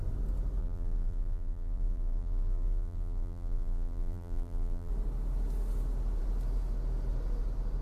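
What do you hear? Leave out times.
A car driving at steady speed: a continuous low rumble of road and engine noise.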